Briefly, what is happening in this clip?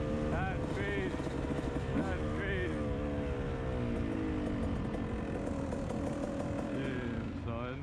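Dirt bike engine running on the move, its pitch rising and falling through throttle changes, with several short sharp revs, over a low rumble of wind on the microphone.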